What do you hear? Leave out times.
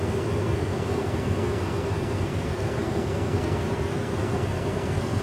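Steady cockpit noise of an Airbus A320 full flight simulator, the simulated aircraft's engine and airflow sound on approach.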